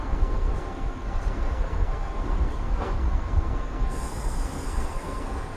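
415-series electric train heard from inside the front car, running with a heavy low rumble as it slows along a station platform. About three and a half seconds in, a high squeal sets in as it comes to a stop.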